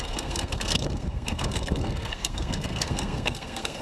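Downhill mountain bike riding fast over a dirt and loose-gravel trail, heard from a chest-mounted camera: wind buffeting the microphone with a heavy low rumble, and many sharp clicks and rattles from the bike and stones. It eases off a little near the end.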